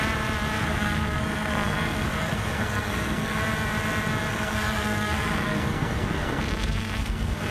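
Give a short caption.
V303 quadcopter's motors and propellers whining steadily as it flies, heard close up on its onboard camera's microphone. The stacked whine wavers up and down in pitch as the motor speeds shift to hold the drone in the air.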